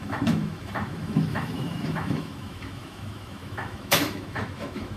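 Plastic toy garbage trucks being handled: a few light clicks and knocks, then one louder sharp plastic knock about four seconds in.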